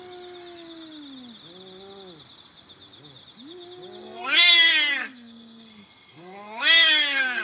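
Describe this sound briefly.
Cats caterwauling in a face-off: long, wavering yowls that rise and fall in pitch, swelling several times into loud wails. This is the threatening yowl of rival cats squaring up before a fight.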